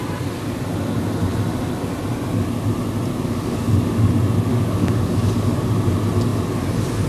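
Steady low rumble of a car's engine and road noise heard inside the cabin, a little louder from about four seconds in.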